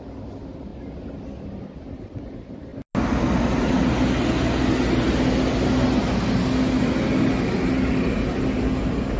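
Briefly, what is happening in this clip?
Light street ambience.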